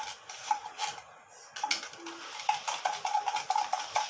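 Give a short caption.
An egg with a little tapioca starch being beaten fast in a small glass bowl.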